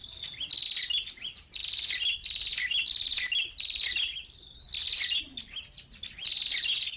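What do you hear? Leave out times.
Prenjak songbird calling busily.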